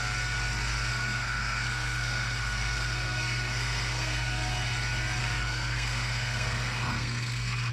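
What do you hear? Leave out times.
Three-phase electric motor of a Real Steel board edger humming steadily.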